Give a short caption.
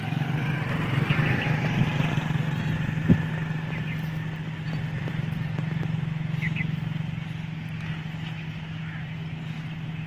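Diesel locomotive approaching.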